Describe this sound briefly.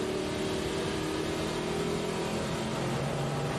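Holden Torana SL/R 5000 race car's V8 engine heard from inside the cabin, running under load on track with gentle rises and falls in pitch.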